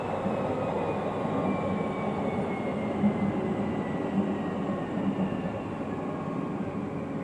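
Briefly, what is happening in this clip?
Keikyu 800 series field-chopper-controlled electric train heard from behind the driver's cab, slowing down. The wheel-and-rail rumble fades steadily, and the motor and gear whine slides gradually lower in pitch.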